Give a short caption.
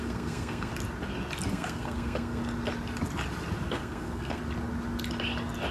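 Close-miked chewing and biting of a hard-shell taco, with irregular crisp crunches of the shell between the teeth.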